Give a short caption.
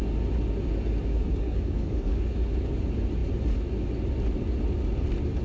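Cabin of an Airbus A321neo during takeoff: a loud, steady deep rumble of the engines at takeoff thrust and the wheels on the runway, carrying on through liftoff into the climb.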